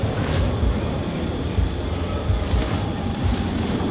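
Insects trilling in one steady, high-pitched note.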